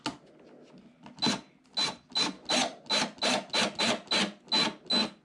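A cordless drill-driver runs in about a dozen short trigger pulses, roughly three a second, driving a small screw through a plastic drawer-runner locking clip into plywood. The short pulses are a gentle touch, because over-driving would crack the plastic clip.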